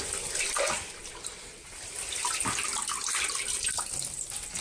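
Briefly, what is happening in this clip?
Wet cheese curd being scooped by hand from a cauldron of whey and packed into a plastic draining basket: whey splashing, dripping and squelching, with scattered sharp splashes.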